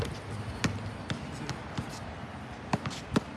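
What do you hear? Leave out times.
Basketball bouncing on an outdoor hard court: a handful of sharp thuds at uneven intervals, over a steady low rumble.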